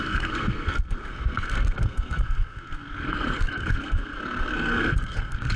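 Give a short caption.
Enduro motorcycle engine heard from the bike's onboard camera, revving up and down while riding rough trail, with frequent knocks and rattles from the bike over the ground.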